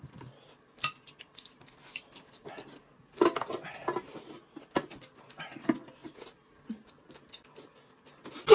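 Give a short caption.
Light clicks and clinks of chopsticks against porcelain plates and bowls while eating, sparse and quiet.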